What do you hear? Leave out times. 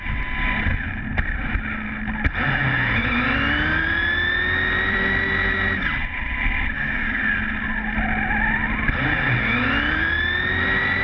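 Brushless electric motor and drivetrain of a 1/8-scale electric RC buggy (Tenshock x802, 2100 Kv) whining loudly, rising in pitch again and again as it accelerates.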